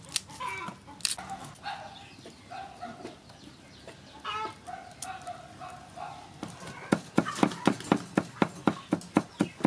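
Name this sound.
rooster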